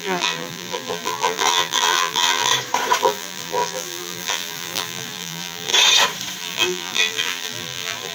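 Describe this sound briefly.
Metal spoon stirring frying egusi (ground melon seed) in a metal cooking pot, scraping and clinking against the pot in irregular strokes.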